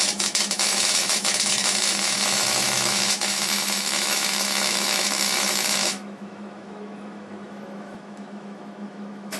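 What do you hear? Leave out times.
Electric welding arc on a sheet-steel car floor pan.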